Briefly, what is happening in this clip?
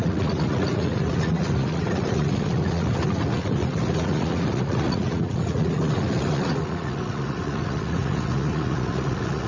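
Truck engine running steadily with road noise while the truck is driven, heard from inside the cab.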